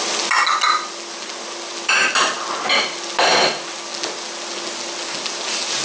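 Shredded onions and carrots sizzling in hot oil in a frying pan, with several sharp ringing clinks of dishes being handled in the first half. The sizzle grows louder near the end as the vegetables are stirred with a wooden spoon.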